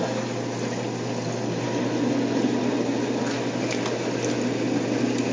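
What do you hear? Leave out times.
Water bubbling and churning in a bucket of live crabs over a steady low electric hum, with a few sharp clicks scattered through.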